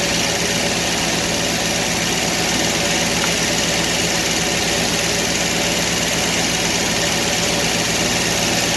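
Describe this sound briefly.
Portable sawmill's engine running steadily.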